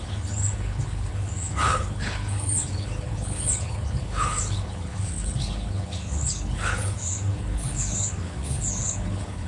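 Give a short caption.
Steel clubbell swung side to side in a workout.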